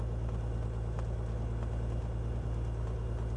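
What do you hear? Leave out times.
Single-engine Cessna's piston engine and propeller running steadily, an even drone heard from inside the cabin.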